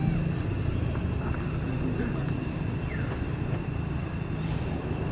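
Outdoor ambience: a steady high-pitched insect drone over a low steady hum, with a few faint, short chirping calls now and then.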